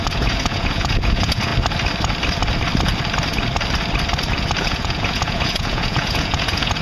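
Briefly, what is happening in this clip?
Vintage Lister stationary engine running steadily at idle, its firing strokes making a rapid, even beat.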